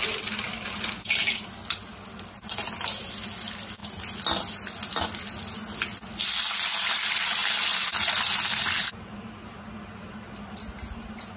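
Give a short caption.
Whole spices and cashews frying in hot oil in an aluminium kadai: a light sizzle with scrapes and clicks from a metal slotted spatula.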